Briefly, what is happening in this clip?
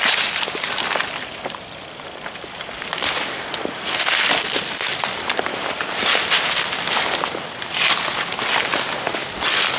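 Footsteps crunching through dry fallen leaves, the leaf litter rustling and crackling in irregular bursts.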